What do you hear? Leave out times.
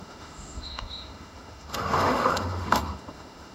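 Metal scraping and clattering in several separate bouts as a steel door plate and a metal baking tray are handled at the mouth of a wood-fired clay dome oven. Short bird chirps sound faintly in between.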